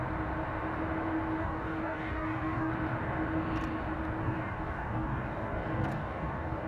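Boeing 777-200's jet engines running at taxi idle: a steady rumble with a constant tone held through it.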